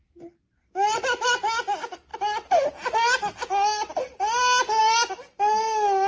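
Baby laughing and squealing in a quick run of short, high-pitched bursts that starts about half a second in. It ends with one longer squeal that rises in pitch at the end.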